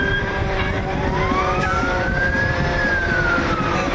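Fire vehicle siren wailing, its pitch rising for about two seconds and then falling, over the low rumble of slow-moving trucks.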